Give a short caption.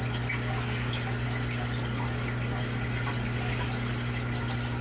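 Fish-tank fountains trickling and dripping, louder because the tanks are low on water, over a steady low hum from a running ceiling fan.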